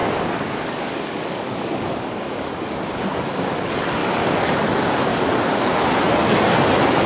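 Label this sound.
ocean waves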